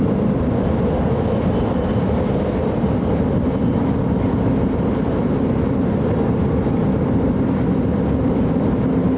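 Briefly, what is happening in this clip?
Steady running noise of an E5 series Shinkansen heard from inside the passenger cabin: an even, unbroken rumble with a faint hum.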